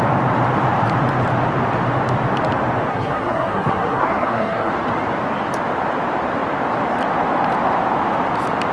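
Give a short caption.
Steady road-traffic noise.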